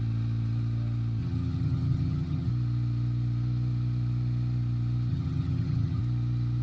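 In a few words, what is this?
motorcycle engine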